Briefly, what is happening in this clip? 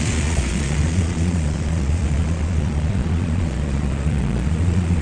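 Road traffic on a snowy city street: a car passes with its tyres hissing through the snow and slush, which swells and fades, over a steady low rumble.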